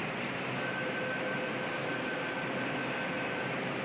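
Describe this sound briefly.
Delhi Metro train running at an elevated station: steady, loud rail noise.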